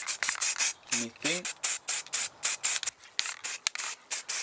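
Aerosol spray paint can hissing in many short bursts in quick succession, spray-painting a plastic steering wheel trim piece.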